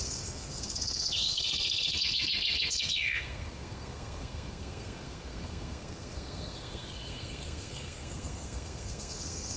Soundscapes > Nature
Forest ambient with a birdsong (spatial)
ambient, birds, forest, nature